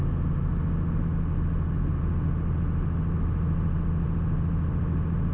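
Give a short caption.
1994 Dodge Ram's Cummins 5.9-litre inline-six turbodiesel running steadily while driving, heard from inside the cab, its pitch shifting slightly with engine speed. A few faint clicks sound over it.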